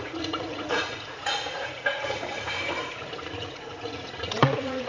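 Water running steadily from a garden hose and splashing onto a tiled floor, with a few short knocks, the loudest near the end.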